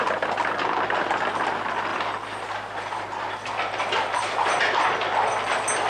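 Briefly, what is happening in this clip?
Hooves of a pair of carriage horses clip-clopping on cobblestones, with the rattle of the carriage's wheels.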